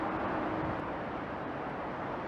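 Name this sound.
road traffic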